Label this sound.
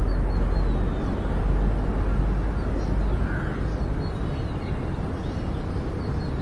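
wind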